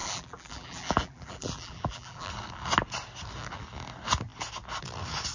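Paper sticker sheets being handled: soft scrapes and rustles with light taps and clicks scattered through.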